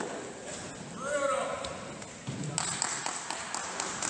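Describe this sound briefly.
Indistinct voices in a large echoing hall.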